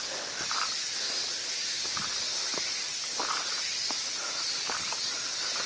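Steady high-pitched insect chorus, even and unbroken, with faint footsteps and small clicks as someone walks along the bank.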